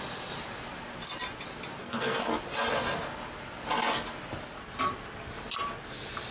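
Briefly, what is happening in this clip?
Light clicks, taps and rustles of hands handling wires, a small circuit board and the lamp base while wiring it, in scattered clusters with short pauses between.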